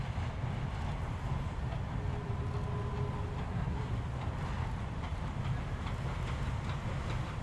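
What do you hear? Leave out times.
Western Maryland 1309, a 2-6-6-2 articulated steam locomotive, working a freight train past, with a deep steady rumble and hiss of steam.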